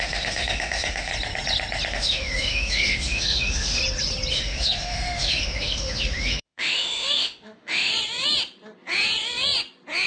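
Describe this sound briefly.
Dense chirping and trilling birdsong with insect-like chirring.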